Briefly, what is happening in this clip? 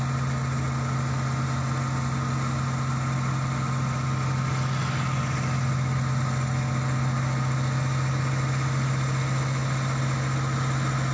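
Diesel engines of heavily loaded trucks, a Mitsubishi Fuso leading, labouring up a steep grade in low gear with a loud, steady drone.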